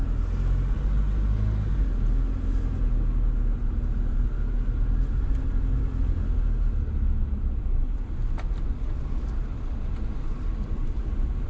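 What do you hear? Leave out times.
Car driving on an unpaved dirt road, heard from inside the cabin: a steady low rumble of engine and tyres.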